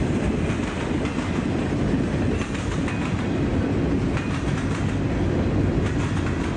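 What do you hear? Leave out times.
Mixed freight cars (boxcars, gondolas, covered hoppers) rolling past, their steel wheels banging over a railroad diamond crossing. The clacks come in a continual clatter over a steady rumble.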